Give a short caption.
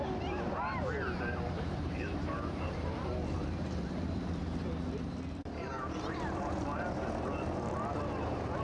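The V8 engines of a pack of Ford Crown Victoria race cars running steadily at low speed, with a few slight pitch changes as the cars circle slowly in single file.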